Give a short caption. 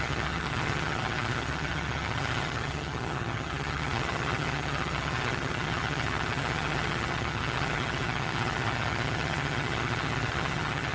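Gasoline engine of a Woodland Mills portable band sawmill idling steadily, not cutting.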